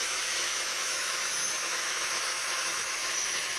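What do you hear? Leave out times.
Electric angle grinder running with its disc against a square steel tube.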